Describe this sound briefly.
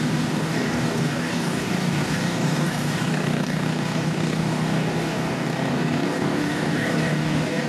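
ATV engines running steadily under way on a dirt trail, with a continuous rush of noise over the engine note.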